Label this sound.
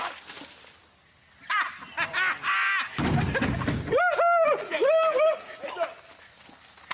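people yelling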